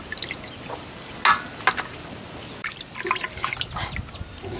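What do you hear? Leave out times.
Water splashing and dripping as raw chicken pieces are washed by hand in a steel bowl and dropped onto a steel plate.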